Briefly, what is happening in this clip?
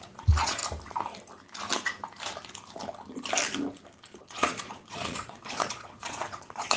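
Pit bull chewing raw meat and licking its mouth close to the microphone: a continuous, irregular run of wet mouth clicks with occasional low thumps.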